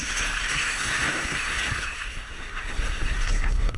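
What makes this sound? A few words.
water splashing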